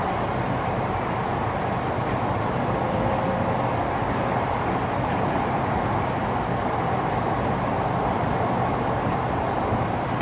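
Night ambience: crickets trilling steadily at a high pitch over a constant low background hum.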